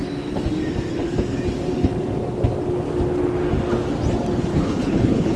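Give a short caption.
A JR 107 series electric multiple unit running into the platform, its wheels clattering over the rail joints.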